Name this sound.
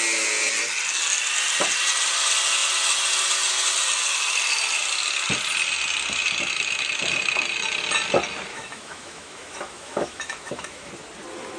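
welding and grinder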